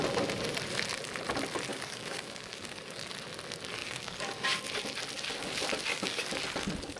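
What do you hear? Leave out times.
Kimchi pancake sizzling and crackling in hot oil on a cast-iron pot-lid griddle, with a metal spatula scraping under it now and then.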